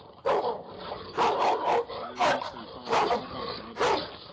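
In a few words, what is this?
dog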